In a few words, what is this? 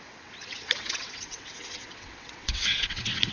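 water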